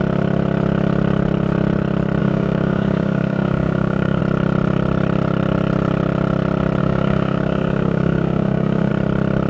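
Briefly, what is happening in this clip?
Yamaha SR400's single-cylinder four-stroke engine running at steady revs through a Goods Tapered Corn slip-on muffler while riding.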